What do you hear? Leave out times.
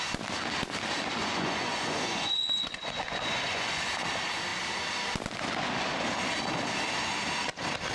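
Aerial fireworks display.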